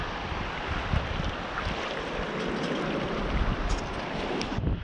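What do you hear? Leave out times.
Wind noise on the microphone over small waves washing across shallow water on a sandy beach.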